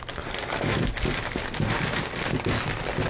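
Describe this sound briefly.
A plastic zip-top bag crinkles as baby potatoes are tipped into it from a bowl. The potatoes knock and tumble against each other in irregular clicks and rustles.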